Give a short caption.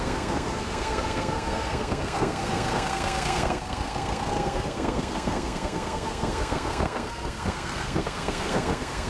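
9 hp go-kart engine running hard under a heavy low rumble of wind and vibration.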